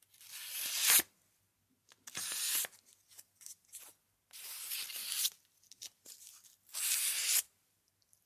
Sound effects > Objects / House appliances
Paper Crumple and Shuffle
Sound of different paper crumples and shuffling and general moving around. Recorded for infographics with text sliding in and out in grungy style.
book, close, crumple, cut, foley, grunge, infographic, magazine, newspaper, noise, page, paper, rip, ripping, rough, rustle, sheet, shuffle, tear, tearing, text, texture, up